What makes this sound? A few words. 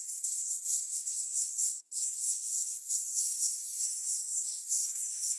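coucal chick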